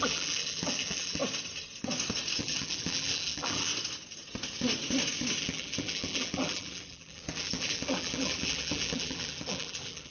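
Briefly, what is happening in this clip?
Boxing gloves rapidly punching a leather double-end bag, a quick run of slaps as the bag snaps back and is hit again, with a few brief lulls. Sharp exhaled breaths and grunts come with the punches.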